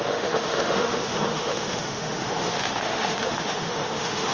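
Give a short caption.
Handheld butane blowtorch hissing as it sears butter-basted shrimp skewers on a flat-top griddle, with the butter sizzling and crackling.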